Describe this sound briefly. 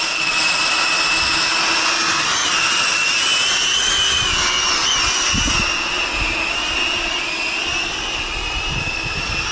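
Zephyr Mini Cine V5 cinewhoop drone's motors and ducted propellers whining steadily in flight, the pitch wavering up and down with throttle changes.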